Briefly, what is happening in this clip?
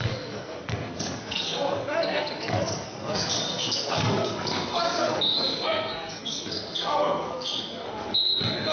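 Live sound of a basketball game in a gym: the ball bouncing on the hardwood court, with players' and spectators' voices calling out.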